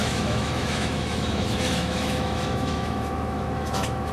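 MV Queen of Cumberland ferry's engines running steadily while the ship sits at its berth: a continuous low hum with a few thin steady tones over it.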